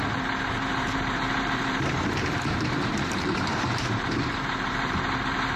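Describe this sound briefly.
Lodal EVO garbage truck idling, its steady drone carrying a hum that drops out and comes back several times as the cart tipper works.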